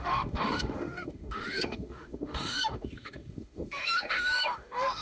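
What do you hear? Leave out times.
Domestic geese honking, about ten short calls one after another with brief gaps between them.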